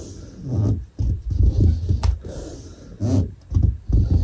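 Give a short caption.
A person breathing hard under exertion.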